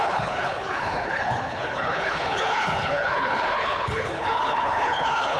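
Chatter of a crowd of students in an echoing gym, with dull thuds of a volleyball about a second apart.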